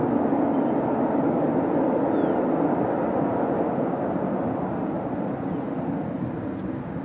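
Boeing 737-200's Pratt & Whitney JT8D turbofan engines rumbling with a steady whine as the jet rolls out down the runway after touchdown. The sound fades gradually as the aircraft moves away.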